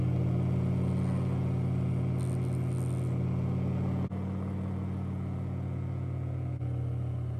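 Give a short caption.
Small electric lathe motor spinning up.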